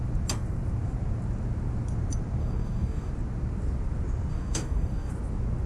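An adjustable wrench working a snug nut on a steel bike frame, giving two sharp metallic clicks about four seconds apart and a fainter one between, over a steady low rumble.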